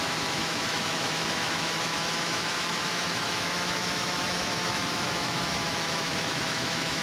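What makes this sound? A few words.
drone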